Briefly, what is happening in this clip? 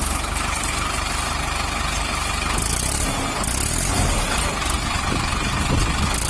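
Mahindra Arjun 555 DI's four-cylinder diesel engine running under load as the tractor tries to drive out of deep mud.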